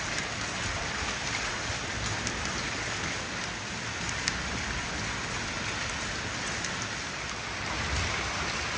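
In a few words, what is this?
rain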